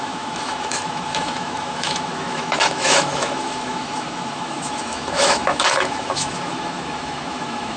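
Wooden strips set down and shifted on a wooden workbench: two short clusters of knocks, about three seconds in and again about six seconds in, over a faint steady hum.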